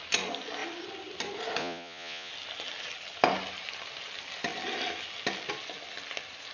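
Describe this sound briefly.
Paneer, peas and onions sizzling in oil in a kadhai, with a steel spatula scraping and knocking against the pan as it is stirred.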